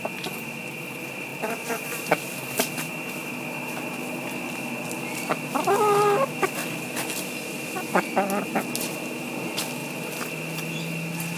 Beulah Park SA, Australia - Two Chickens
Two chickens at sunset. Recorded on iphone.
24 December